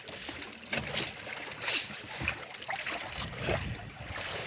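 Water splashing and lapping against a small boat, with scattered knocks and rustles as a caught fish is handled and laid on the wooden deck.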